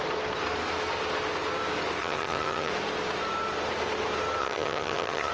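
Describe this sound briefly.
Diesel engines of heavy machinery packing a silage pile run steadily.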